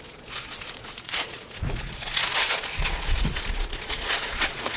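Tissue paper being crinkled and peeled off a bath bomb by hand: an irregular crackling, sparse at first and denser and louder from about two seconds in.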